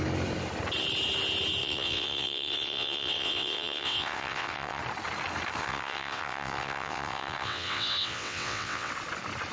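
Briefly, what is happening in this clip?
Motorcycle riding in city traffic: wind rushing over the microphone.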